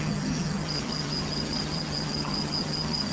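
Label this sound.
cricket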